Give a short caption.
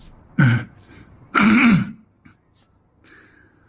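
A man clearing his throat.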